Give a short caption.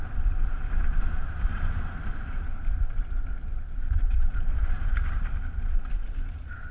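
Wind rushing over a helmet-mounted camera's microphone as a mountain bike descends a rough dirt singletrack, with the tyres and bike rattling over the ground and a few sharp knocks from bumps.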